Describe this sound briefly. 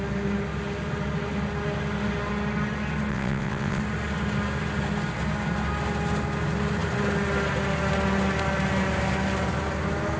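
Self-propelled forage harvester chopping maize, with a Massey Ferguson tractor hauling a silage trailer alongside. Their engines and the chopping make a steady drone that grows steadily louder as the machines come closer.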